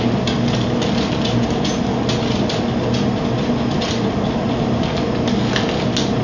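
A steady low hum, with scattered faint, light clicks and taps from kitchen utensils being handled while cream is brushed onto scone dough.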